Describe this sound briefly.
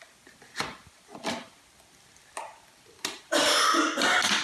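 Cardboard toy box and its plastic packaging being handled, cut and pulled open: scattered clicks and rustles.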